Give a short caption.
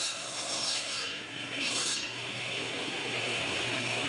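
Table saw running and cutting wooden blocks, a steady motor hum under the noise of the blade in the wood.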